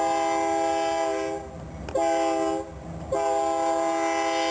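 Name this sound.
train horn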